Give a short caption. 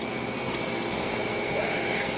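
Small engine running steadily at idle, an even, unchanging hum.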